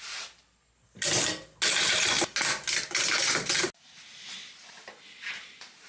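Bursts of metallic jingling and clinking for about three seconds. From about six seconds in, a wood lathe runs with a high whine and a rapid, even pulse as it spins an epoxy-resin and pine-cone bowl blank.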